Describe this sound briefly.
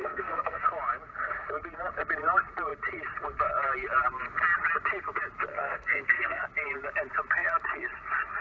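Voice of a distant station received over HF single-sideband radio and played through a Yaesu FT-857D transceiver's speaker: thin, band-limited speech, with multipath echo on the signal.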